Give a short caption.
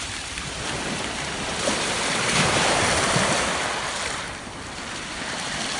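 Lake Superior waves breaking and washing up a pebble beach.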